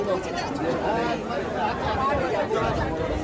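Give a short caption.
Crowd chatter: many people talking at once, a steady babble of overlapping voices in a packed room.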